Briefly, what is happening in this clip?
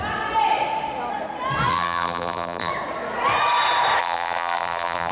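Indoor volleyball rally on a hardwood gym court: sharp hits of the ball, shoe squeaks on the floor, and players' and spectators' voices, all echoing in the hall.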